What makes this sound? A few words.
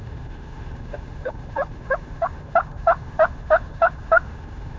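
turkey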